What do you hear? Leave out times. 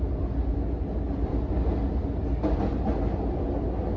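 SEPTA Market–Frankford Line subway train, likely one of its M-4 cars. First it is heard from the platform with a whine that falls in pitch.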